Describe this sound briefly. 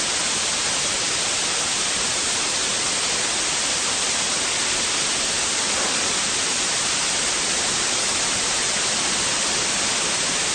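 Large diesel fuel fire in a mock ship's engine room, fed by pressurized diesel spraying from the piping: a loud, steady hiss that does not change.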